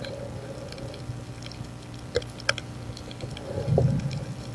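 Underwater sound of a night dive over a reef: scattered sharp clicks and crackles over a low steady hum, with a louder, muffled low rush about three and a half seconds in.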